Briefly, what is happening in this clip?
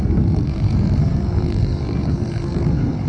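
Saito 1.25 four-stroke glow engine of an RC Midwest Citabria model plane in flight, its drone rising and falling in pitch as the plane moves across the sky. Heavy wind rumble on the microphone runs underneath.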